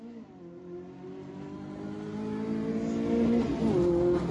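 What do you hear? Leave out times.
Maruti Gypsy rally car approaching at speed on a gravel stage, its engine note rising and growing steadily louder.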